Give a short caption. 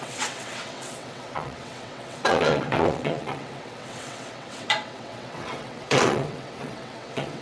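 Steel lower control arm and its bolts knocking and clanking against the truck's front frame crossmember as the arm is fitted: a series of scattered sharp metal knocks.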